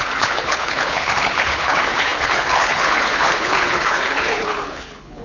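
Audience applauding, dying away about four and a half seconds in as the orchestra begins to play.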